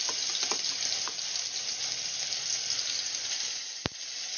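Crushed garlic, mustard seeds and cumin sizzling in hot oil in a pan as a tempering: a steady high hiss with a few faint ticks. A single sharp click about four seconds in.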